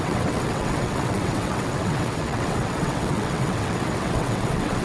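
Steady outdoor background noise: an even hiss with no distinct sounds in it.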